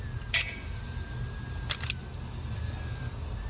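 Hand-held wire stripper snapping shut on small wires to strip off the insulation: a sharp click a little under half a second in, then a quick double click about one and a half seconds in.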